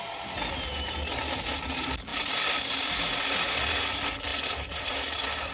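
Electric drill turning a step drill bit into a steel plate, a harsh grinding, chattering noise of the bit cutting metal. It gets louder about two seconds in and eases off briefly twice.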